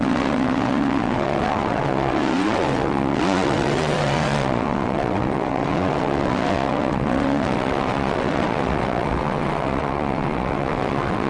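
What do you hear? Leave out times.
Motocross bike engine revving up and down hard under racing load, with heavy wind and track noise.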